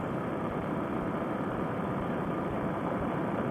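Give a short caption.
Fresh Breeze Monster paramotor engine and propeller running at a steady cruise power in flight.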